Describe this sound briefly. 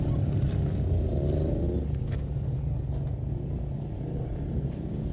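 A motor-vehicle engine idling steadily, a low even rumble, with a few light clicks and rustles close by.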